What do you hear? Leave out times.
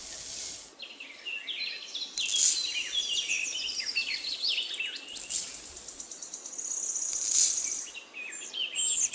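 Birds chirping and calling.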